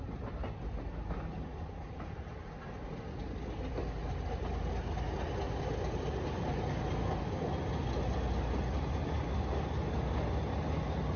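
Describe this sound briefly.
Train running on jointed track behind a Class 31 diesel locomotive: wheels clicking over rail joints over a steady rumble.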